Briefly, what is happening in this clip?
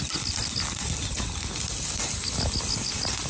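Corn grilling on a wire rack over a charcoal fire pit: scattered small crackling clicks over a low rumble.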